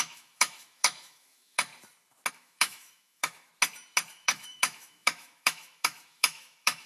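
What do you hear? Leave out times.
A hatchet chopping down the side of a wooden bow stave to rough it out.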